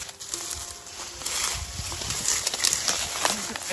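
Dry, brittle reed stalks rustling and crackling as a person pushes and steps through them, irregular and getting busier in the second half.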